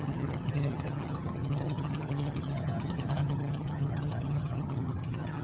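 Busy city street ambience: passers-by talking and the hum of traffic, steady throughout.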